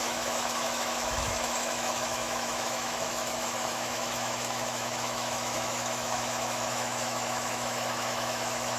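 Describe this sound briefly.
Marinated pork tocino slices sizzling steadily in a hot nonstick frying pan.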